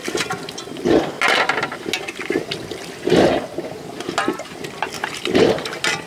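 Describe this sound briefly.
Water splashing as aluminium bowls and plates are rinsed by hand, with irregular short clinks and knocks of the metal dishes.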